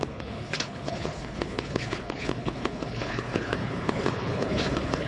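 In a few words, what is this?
frying oil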